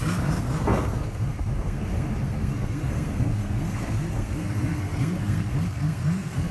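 Jet ski engine running at speed, its pitch rising and dropping again and again as the craft rides through choppy wake. Water rushes under the hull and wind buffets the microphone.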